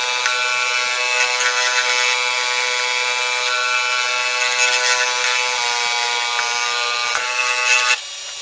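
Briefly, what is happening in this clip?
Stepper motor and gearbox of a homemade universal testing machine's 3D-printed linear actuator, running steadily with a whine of several tones as it slowly loads a 3D-printed test piece.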